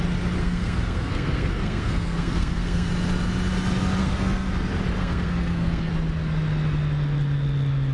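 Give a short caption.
Kawasaki Z900's inline-four engine running at steady throttle on a climb.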